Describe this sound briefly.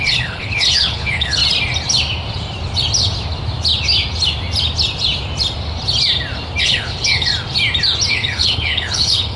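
Birds chirping, many short, quick falling chirps one after another, over a low steady hum.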